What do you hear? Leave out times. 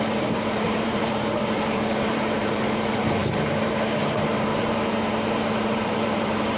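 Fume extractor fan running with a steady hum.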